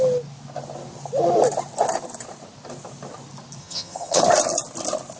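A loud, sudden rattling clatter about four seconds in, lasting about a second, as a toddler tumbles off a plastic belt swing and its metal chains jangle. A short falling note is heard at the very start.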